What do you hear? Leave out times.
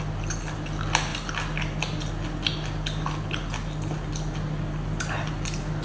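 Close-up wet chewing, biting and lip-smacking of someone eating chili-oil-dipped sea cucumber, with irregular sharp smacks and slurps. A steady low hum runs underneath.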